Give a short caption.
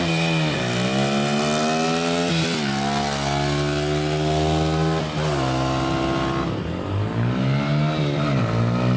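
Small dirt bike engine running and revving, its pitch climbing and dropping over and over as it accelerates and shifts.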